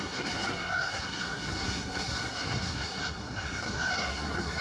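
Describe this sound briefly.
Freight train boxcars rolling past, steel wheels rumbling and clacking over the rail joints.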